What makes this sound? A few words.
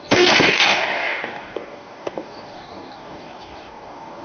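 rifle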